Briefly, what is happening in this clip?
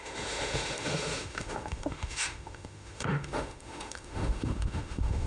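Plastic pouch of runny condensed milk being squeezed and handled over a stack of pancakes: soft plastic crinkling with scattered light clicks and taps.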